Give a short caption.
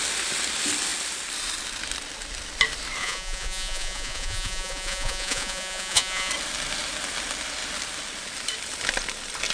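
Chicken thighs sizzling on a hot barbecue grill grate.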